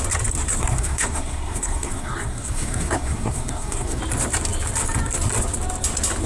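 English Cocker Spaniel puppies nursing: irregular wet suckling clicks mixed with soft squeaks and cooing grunts from the pups.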